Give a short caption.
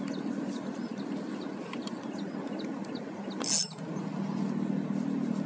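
Steady outdoor background noise with a thin, high, steady whine throughout.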